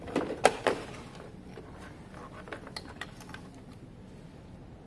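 Handling noise from a moped's plastic headlight unit and its wiring: a quick cluster of sharp knocks and clicks in the first second, then a few lighter clicks around three seconds in.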